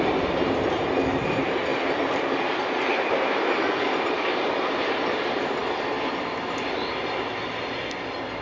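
Passenger train rolling across a viaduct: a steady rushing of wheels on rails that slowly fades as the train moves away.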